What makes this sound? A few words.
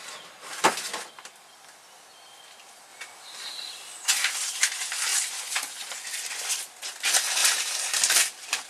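cardboard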